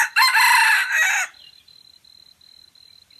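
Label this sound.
rooster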